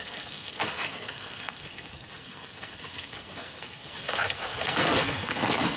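Dry palm fronds and sticks rustling and crackling as they are dragged over the ground and dropped, in a loud run of scratchy bursts starting about three and a half seconds in.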